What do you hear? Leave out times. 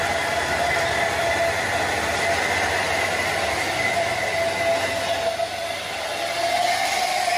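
Heavy rain hissing on a wet road, under the low drone of diesel truck engines climbing the hairpin. A steady high-pitched whine runs on top.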